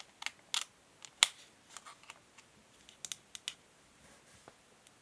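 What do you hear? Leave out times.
Long fingernails tapping and scratching on a cardboard and plastic hair brush box, an irregular run of sharp clicks and taps.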